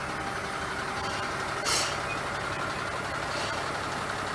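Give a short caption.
Diesel railcar's engine running close by, a steady hum with a hissing layer above it.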